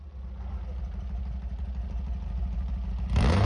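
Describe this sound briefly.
Two-wheel-drive off-road buggy engine running hard on a steep hill climb, building slowly.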